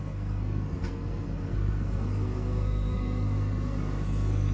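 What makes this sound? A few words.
excavator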